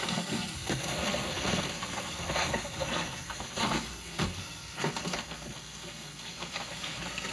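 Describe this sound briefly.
Bulldozer's diesel engine running steadily, with irregular sharp clanks and knocks of tracks, blade and stone throughout.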